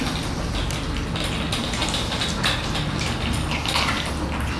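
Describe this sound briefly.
Several cats eating wet food from stainless steel bowls: wet chewing and lapping, with many small irregular clicks and clinks of the metal bowls.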